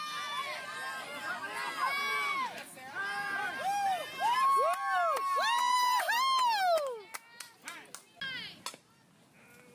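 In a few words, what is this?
cheering voices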